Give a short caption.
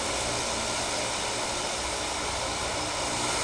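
Turboprop engines of de Havilland Canada DHC-6 Twin Otter floatplanes running steadily.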